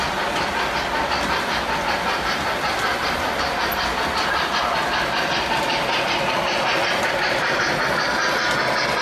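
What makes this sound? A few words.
model train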